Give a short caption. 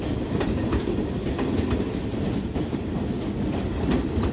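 An R68 subway train approaching and rolling past, its sound growing steadily louder.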